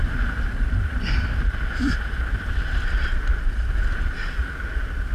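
Strong wind buffeting the camera microphone, with a steady high whine underneath and a few light knocks.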